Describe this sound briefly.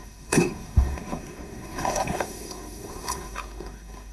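A hen's egg being cracked open.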